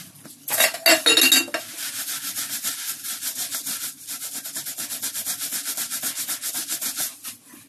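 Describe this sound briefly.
Cloth wiping back and forth across a tiled kitchen countertop in a steady scrubbing rhythm, broken by sharp clacks of plastic kitchen items being picked up and set down on the tiles.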